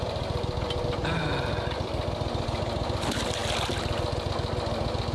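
Boat motor idling with a steady, rapid chug. About three seconds in, water splashes briefly as a hooked alligator gar thrashes against the side of the boat.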